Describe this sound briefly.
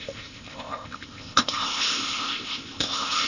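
A spatula stirs and scrapes a simmering chicken and potato curry in a kadai, clicking against the pan about a dozen times.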